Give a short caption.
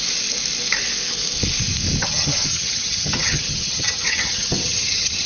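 Potatoes and onions sizzling in hot oil in a kadhai, stirred with a metal spatula.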